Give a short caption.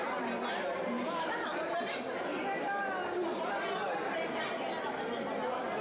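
A crowd of party guests talking at once: a steady din of overlapping conversation with no single voice clear, a few voices rising above it now and then.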